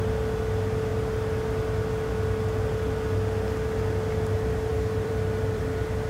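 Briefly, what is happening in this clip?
Small desk fan running: a faint, steady hum with one clear tone.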